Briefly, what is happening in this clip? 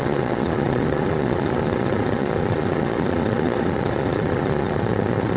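The Detroit Diesel Series 60 diesel engine of a 2002 MCI D4500 coach running steadily, heard from inside the bus.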